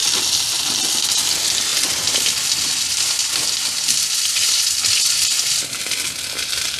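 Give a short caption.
Sausages sizzling in a frying pan held over an open campfire: a steady hiss with occasional sharp pops.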